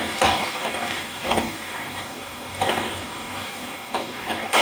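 A metal spoon stirring thick tomato paste in a metal kadhai, scraping the pan with a few sharp clinks. The loudest clink comes near the end.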